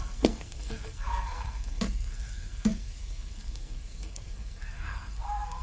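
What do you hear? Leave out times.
Spatula scraping and knocking a few times against a metal kadai as onion masala with wet chili powder paste is stirred, over a faint sizzle of frying in oil.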